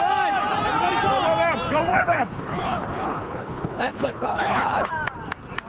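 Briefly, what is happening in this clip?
Overlapping shouts and chatter of rugby players and spectators, too indistinct to make out.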